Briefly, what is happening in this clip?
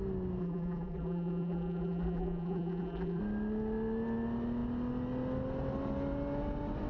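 Race-prepared car's engine heard from inside the cabin, driven hard around a circuit.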